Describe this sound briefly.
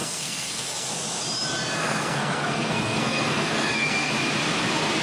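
Paris Metro Line 1 train at an underground station.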